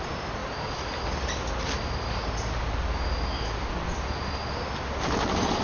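Red-breasted toucan taking off from a feeder, with a short burst of wingbeats near the end. About two seconds in comes a single short, sharp, high chirp, the loudest sound, over faint repeated high-pitched calls in the background.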